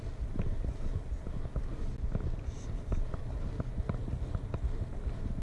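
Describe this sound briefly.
BMX bike being ridden over cracked asphalt: tyres rolling with a steady low rumble and the bike rattling and clicking continuously over the bumps.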